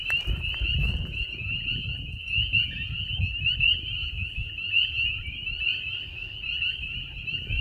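A steady chorus of many small frogs, a dense mass of short, high, rising peeps overlapping without a break. Underneath is a low, irregular rumble of walking and handling noise.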